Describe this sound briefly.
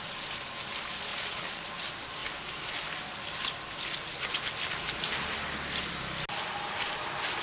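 Sweet potato balls and taro balls deep-frying in a wok of oil, sizzling steadily with a constant scatter of small crackling pops as they are pressed and stirred with a slotted metal press.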